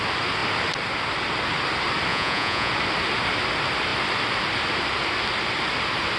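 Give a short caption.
Steady rain falling during a thunderstorm, an even hiss.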